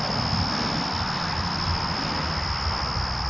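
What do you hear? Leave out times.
Steady, unbroken high-pitched chirring of a cricket chorus.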